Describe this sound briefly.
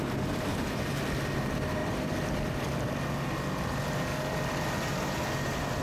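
Wind buffeting the microphone over water washing and splashing around a boat, with a faint steady hum underneath.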